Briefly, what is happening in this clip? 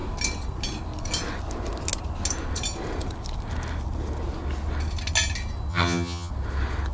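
Dry twigs being snapped and dropped into a small wire-mesh metal stove: a run of irregular sharp cracks and light metallic clinks.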